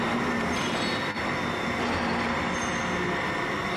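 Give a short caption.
VMC650 vertical machining center milling under program: the spindle and cutter give a steady whine with high squealing tones over a lower machine hum.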